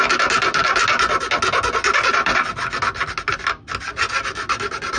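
A file rasping quickly back and forth on plastic, smoothing down the stubs left where thick sprue supports were broken off a model car's underbody. The strokes stop briefly about two-thirds of the way through, then carry on more lightly.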